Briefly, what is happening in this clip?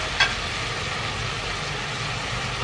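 Fish pieces frying in sauce in a pan.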